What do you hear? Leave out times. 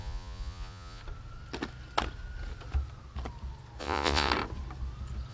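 Cleaver chopping into a cow's head: a few separate sharp blows.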